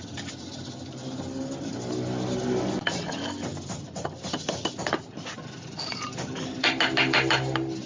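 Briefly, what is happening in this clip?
Hammer striking a glued wooden frame joint to drive a rail into a leg block.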